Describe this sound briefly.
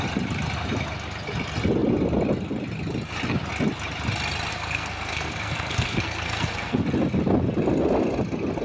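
Swaraj tractor diesel engines running hard under load. The low engine note swells and eases several times, over a faint steady higher whine.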